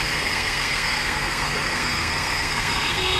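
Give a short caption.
Steady rush of water falling over a garden waterfall.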